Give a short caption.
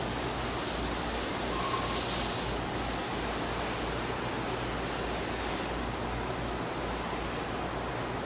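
Steady hiss and hum of a gear measuring machine running while its stylus probe gauges the teeth of a helical gear.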